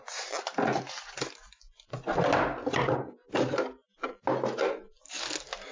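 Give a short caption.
Polystyrene foam packing being pulled off an audio interface: irregular rubbing and handling noise with several sharp knocks.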